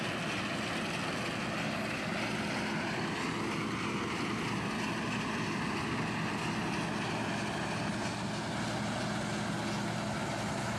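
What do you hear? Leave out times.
Case IH combine harvester running close by: a steady diesel engine drone.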